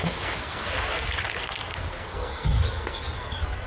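A neodymium fishing magnet on a rope thrown into the water, landing with a sharp splash just after the start and a wash of water noise that dies away over the next couple of seconds. Wind buffets the microphone with low rumbles, and a bird chirps briefly near the end.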